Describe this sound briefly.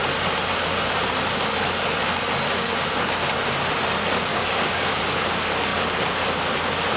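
Heavy diesel earthmoving machinery working: a large excavator and articulated dump truck running steadily under a dense, even noise, with a constant mid-pitched whine and low hum throughout.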